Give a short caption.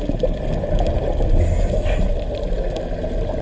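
Underwater sound picked up by a camera.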